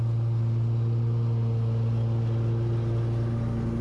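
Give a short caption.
Gravely zero-turn riding mower's engine running steadily at high throttle with the cutting blades engaged, mowing tall wet grass.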